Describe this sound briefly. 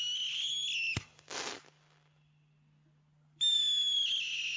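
Lesli 'Vitali' fireworks battery, a 16-shot 30 mm cake, firing whistling shots.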